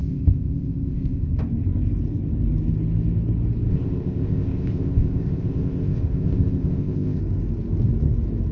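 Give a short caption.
Steady low rumble of a car's road and engine noise heard inside the cabin, with a few faint ticks now and then.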